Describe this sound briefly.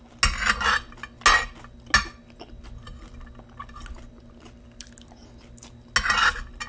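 Close-miked eating of nachos: tortilla chips crunching and chewing in irregular bouts, with clinks of dishes and cutlery between them.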